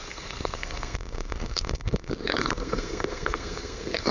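Muffled river-water rumble heard through a submerged camera, with scattered clicks and knocks and a few short hissing splashes.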